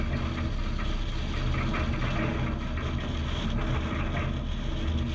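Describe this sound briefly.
Dodge Ram 3500 dually's 5.9L Cummins turbo diesel running steadily at highway cruising speed, heard from outside the truck with a constant rush of road and wind noise.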